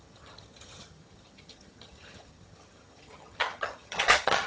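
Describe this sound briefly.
A dog working a wooden treat-puzzle board with plastic buttons on a laminate floor: repeated clattering, knocking and scraping of wood and plastic, in bursts.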